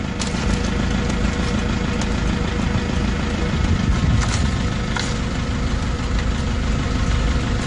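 Toyota Fortuner's diesel engine idling steadily, heard from inside the stationary car, with a few faint clicks.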